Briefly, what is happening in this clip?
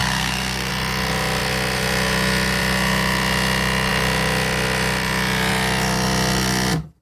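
Small electric motor running steadily with a strong hum, like a power drill.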